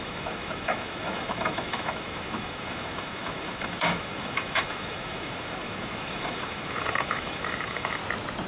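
Light plastic clicks and cable rattles as a power-supply cable is handled and the two-part CPU power plug is pushed into its motherboard socket, with one sharp, loud click about three and a half seconds in and a smaller one just after.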